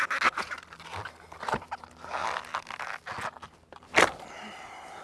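Old rubber pipe boot being twisted and pulled up off a PVC vent pipe, its rubber and old caulk scraping and crunching against the pipe in uneven spells. A sharp crack about four seconds in is the loudest sound.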